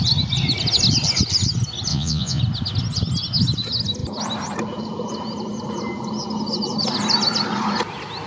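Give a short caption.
Wild songbirds chirping and singing in the open.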